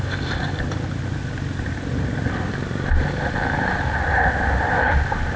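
Handling and rustling noise on a body-worn action camera, with a single sharp knock about three seconds in, over a faint engine sound in the background.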